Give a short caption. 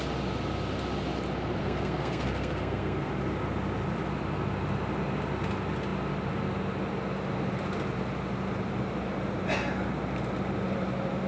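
Interior noise of a moving city bus.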